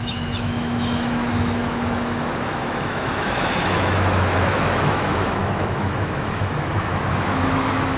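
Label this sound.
car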